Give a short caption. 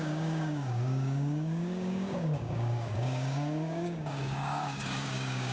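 Rally car engines revving hard, the pitch climbing and dropping again and again as the cars change gear through a stage.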